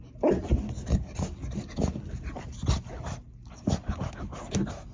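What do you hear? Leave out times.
French bulldog puppy squirming on its back on shag carpet: body and paws rubbing the carpet in quick scratchy strokes.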